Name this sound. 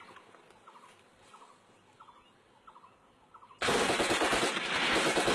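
gunfire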